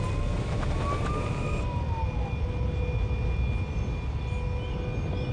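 Zero SR/F electric motorcycle's motor whine rising in pitch for about two seconds as the bike gathers speed, over a steady low rumble of wind and road noise. Fainter steady whine tones carry on after the rise ends.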